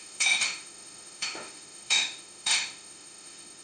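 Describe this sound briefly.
Metal spatula knocking and scraping against a steel wok as raw chicken livers are tipped in: a run of sharp, ringing clinks and clanks in three clusters, about ten in all.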